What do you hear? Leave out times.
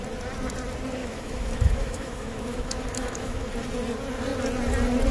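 Insects buzzing in a steady drone.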